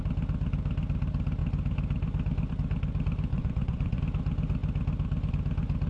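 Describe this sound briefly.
Harley-Davidson V-twin running through a Bassani Road Rage B4 2-into-1 megaphone exhaust, idling with a steady pulse.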